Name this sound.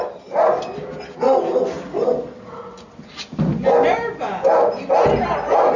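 dog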